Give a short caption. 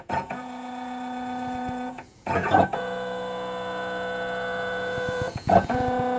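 LongMill CNC router's stepper motors moving the axes through an automatic AutoZero touch-plate probing cycle to find the work zero.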